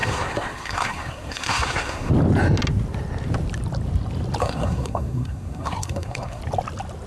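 Wind and water lapping against the side of a bass boat, with scattered small splashes and ticks as a hooked smallmouth bass is brought alongside and landed by hand. A louder low rumble comes about two seconds in.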